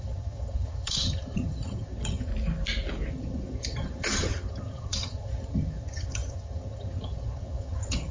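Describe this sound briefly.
A person eating close to the microphone: chewing and mouth clicks at an irregular pace.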